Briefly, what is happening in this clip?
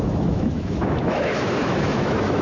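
Thunderstorm.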